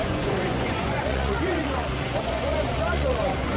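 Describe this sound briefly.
A vehicle engine idling with a steady low hum, under the scattered voices of several people talking.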